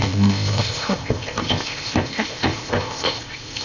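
Tomatoes being grated by hand on a grater into a bowl: repeated wet rasping strokes, about three a second. A brief low hum sounds during the first second.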